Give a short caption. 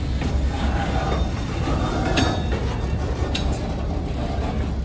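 Loaded centerbeam flatcars of a freight train rolling slowly past: a steady low rumble of steel wheels on rail, with a few sharp knocks.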